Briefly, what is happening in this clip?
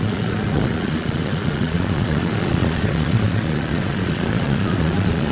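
Motorbike engine running steadily under way, with road and traffic noise.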